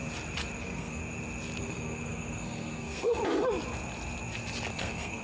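Night outdoor background with a faint steady insect trill. About two and a half seconds in comes one short, loud wordless cry from a person's voice, its pitch bending up and down.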